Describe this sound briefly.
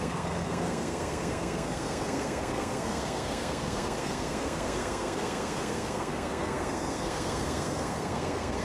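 Fast stream current rushing over a small fall: a steady, loud wash of water with no break.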